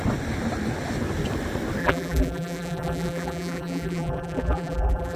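Wind buffeting the microphone on a ferry's open deck: a steady, gusty low rumble.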